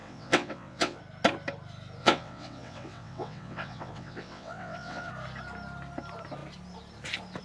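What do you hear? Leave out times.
Chickens clucking, with repeated short high calls.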